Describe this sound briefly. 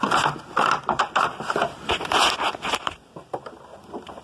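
Handling noise.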